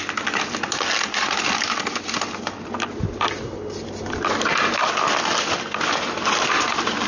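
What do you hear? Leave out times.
Plastic-wrapped Peeps marshmallow candy packages crinkling and rustling as Peeps are pulled out by hand. The crinkling comes on and off, with a few quieter pauses.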